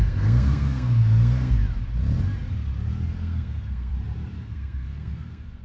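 Classic Ferrari Dino's V6 engine revving in several blips, the pitch rising and falling, then settling and growing quieter toward the end.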